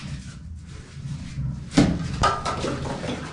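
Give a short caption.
Hand work on a concrete wall: irregular scraping and rubbing strokes with a few sharper knocks, echoing in a small bare concrete room.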